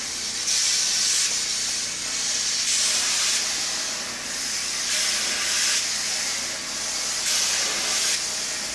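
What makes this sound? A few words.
pressure washer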